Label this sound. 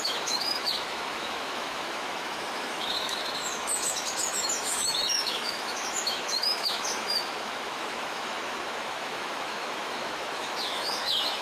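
songbird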